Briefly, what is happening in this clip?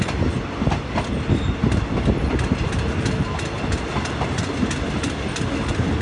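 Passenger train running along the track, heard from inside the moving carriage.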